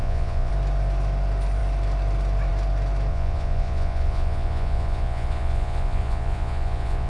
Montluel, Rue Simondy, a compressor
5 July 2011, ~11:00